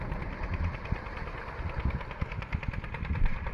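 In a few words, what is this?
diesel engine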